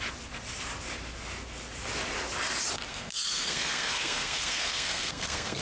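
Clothing and shoelaces rustling: laces pulled tight, then a nylon puffer jacket swishing and rubbing as the arms move, louder in the second half. There is one sharp click about three seconds in.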